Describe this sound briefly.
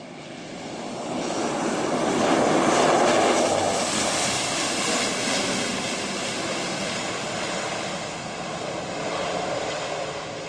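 ATR 42 twin turboprop's engines and propellers running as the aircraft rolls along the runway.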